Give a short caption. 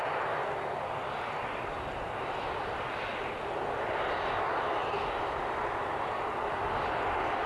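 Boeing 737-300's CFM56-3 jet engines running at low power as the airliner taxis, a steady whooshing whine that swells and eases gently.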